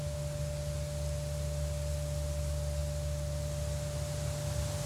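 Ambient soundtrack drone: a steady low hum with a single held tone above it and a soft even hiss, unchanging throughout.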